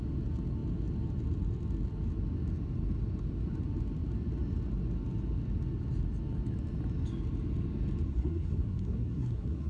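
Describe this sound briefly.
Boeing 757-200 cabin noise on final approach with flaps extended: a steady, loud rumble of engines and rushing air, with a faint steady whine above it.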